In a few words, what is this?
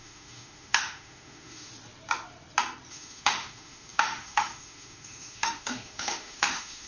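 frying onions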